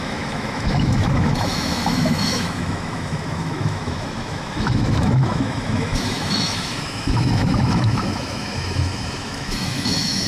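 Scuba regulator breathing underwater: hissing inhalations through the regulator alternating with gurgling bursts of exhaled bubbles, about three breaths.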